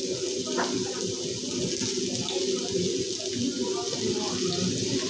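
Sliced onions sizzling steadily in hot oil in a frying pan, with a few light clicks of a knife on a cutting board.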